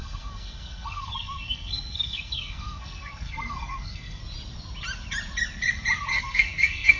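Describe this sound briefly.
Wild birds calling in a wetland.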